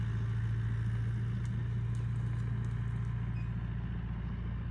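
Crawler bulldozer's diesel engine running steadily as the machine drives off through brush: a low, even drone with a few faint clicks about two seconds in.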